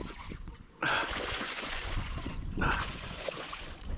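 A hooked fish thrashing and splashing at the water's surface while it is played on rod and line. The splashing starts suddenly about a second in and comes in two spells.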